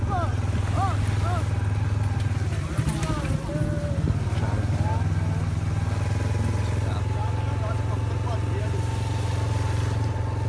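Small motorcycle engine idling steadily, with people's voices over it; the engine sound stops near the end.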